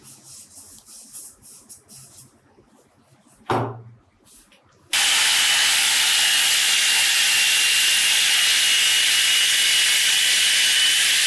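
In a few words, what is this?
angle grinder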